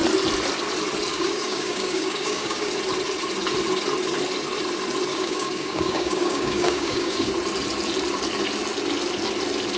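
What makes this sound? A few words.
water tap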